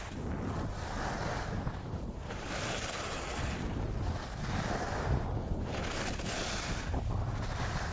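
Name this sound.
skiing on snow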